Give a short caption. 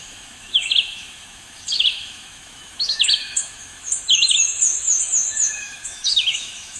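Songbirds singing.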